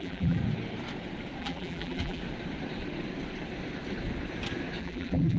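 A truck with a tall empty cage body rolling slowly past at close range, its engine running low and steady, with two low thumps, about half a second in and near the end.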